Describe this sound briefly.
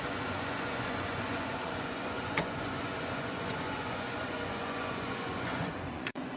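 Milling machine spindle running while a drill cuts into a metal block.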